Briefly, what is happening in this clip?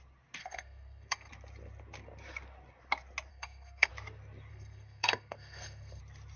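Scattered sharp clicks and light knocks of plastic parts and a screwdriver as a Toyota distributor's rotor and inner cover are pried loose and pulled off by hand.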